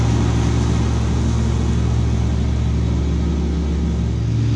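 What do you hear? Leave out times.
Kubota B2601 compact tractor's three-cylinder diesel engine running steadily under load, with its PTO driving a finish mower through tall, dense grass.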